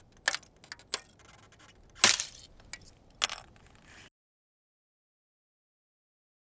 Sound effects > Natural elements and explosions
Recorded that sound by myself with Recorder - H1 Essential